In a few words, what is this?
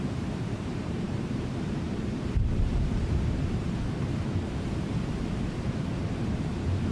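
waterfall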